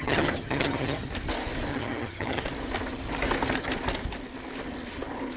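Polygon Siskiu N9 mountain bike descending a dry dirt trail at speed: knobby tyres rolling and scrabbling over loose dirt, leaves and rock, with the bike rattling and knocking over bumps under a steady low rumble.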